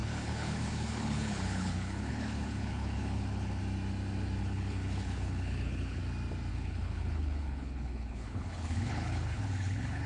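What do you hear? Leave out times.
ATV engine running under way, its pitch rising and falling with the throttle.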